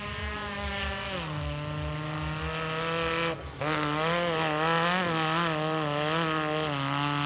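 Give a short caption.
Off-road 4x4 race car engines revving hard.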